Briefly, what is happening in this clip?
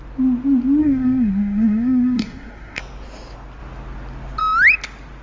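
A woman eating spicy noodles and flatbread.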